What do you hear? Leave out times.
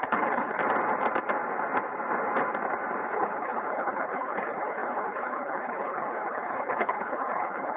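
Sony ICF-2001D shortwave receiver tuned to 3375 kHz AM in narrow synchronous mode, giving steady muffled hiss with frequent crackles of static. A weak AM broadcast signal from Radio Municipal is barely discernible in the noise.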